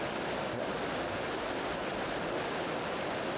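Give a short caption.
Shallow mountain stream rushing steadily over rocks and through small rapids.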